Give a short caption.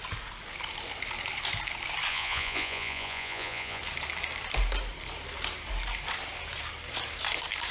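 Backgammon checkers clacking onto a wooden board as a player moves them.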